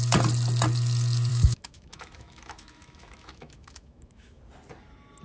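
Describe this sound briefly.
Plastic packaging crinkling as frozen japchae dumplings are handled.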